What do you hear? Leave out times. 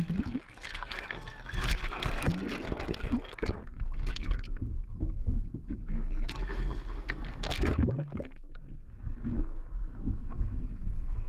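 Water rushing past a GoPro held underwater on a windsurf foil, heard muffled through the camera housing as a steady low rumble.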